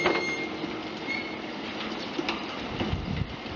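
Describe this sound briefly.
Potato frying machine's mesh-belt conveyor and gear motor running: a steady mechanical rattle and rumble with scattered clicks, and a thin high whine that comes and goes.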